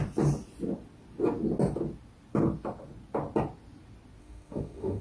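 Wax crayons clattering in a plastic tray as a small child's hand rummages through them: a string of irregular knocks and rattles.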